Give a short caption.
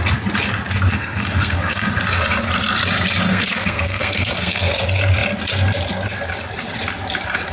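Battery-powered Plarail toy freight train running around its plastic track: the small motor and gears whir steadily under a clicking rattle of wheels and cars. The sound swells and eases as the train circles the loop.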